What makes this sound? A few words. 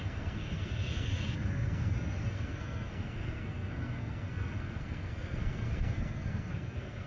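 motorcycle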